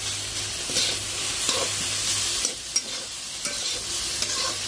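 Flat metal spatula scraping and stirring snail meat, potatoes and dried mahua fruit in a metal kadhai, over a steady sizzle of frying. Several sharper scrapes stand out, around a second in and again near three seconds.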